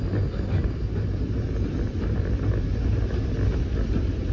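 Great Orme Tramway cable-hauled bogie tram car running up the track: a steady low rumble of wheels on rail with light scattered rattling.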